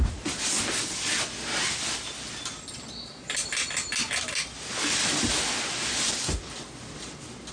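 Handling sounds at a ceiling fan: a low thump, rustling, then a quick run of metallic clicks and rattles in the middle as a pole works the fan's pull chain, followed by more rustling and two dull thumps.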